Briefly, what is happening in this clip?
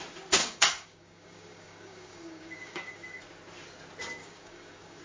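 Glass tabletop being cleaned with a trigger spray bottle and a cloth.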